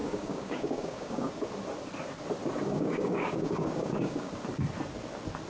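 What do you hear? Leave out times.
Scuffling and rustling of paws and fur on a bedspread as a cat and a Pomeranian puppy play-wrestle.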